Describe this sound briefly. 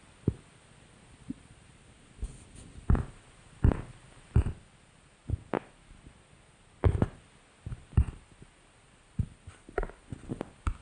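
Fingertip taps and handling knocks on a smartphone, picked up by the phone's own microphone.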